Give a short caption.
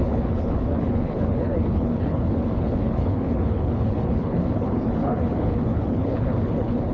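Coach bus cruising on a highway, heard from the driver's cab: a steady, loud drone of diesel engine and tyre/road noise.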